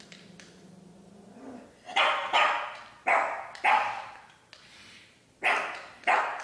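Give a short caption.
Pug barking: about ten short, sharp barks in irregular groups of two or three.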